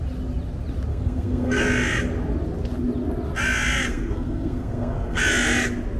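A crow cawing three times, harsh calls about two seconds apart, over a low steady background rumble.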